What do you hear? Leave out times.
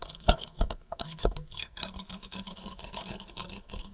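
Close-miked crackling clicks, rubbing and scraping on a microphone, many sharp clicks scattered throughout.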